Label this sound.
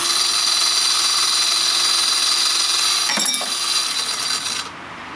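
glass cutter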